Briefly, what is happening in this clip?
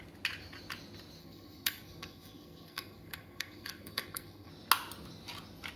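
Scattered sharp plastic clicks and taps from handling the underside of a slim wireless mouse, its battery cover and receiver slot being fitted.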